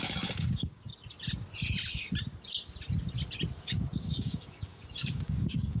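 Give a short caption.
The small petrol engine of a backpack brush cutter being pull-started.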